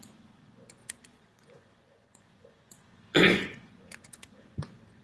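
Scattered light computer-keyboard key clicks as numbers are typed into a form field, with a loud, short throat noise about three and a half seconds in and a sharper click near the end.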